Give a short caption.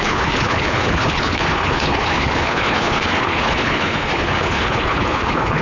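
Steady rain falling, an even hiss that swells and eases gently.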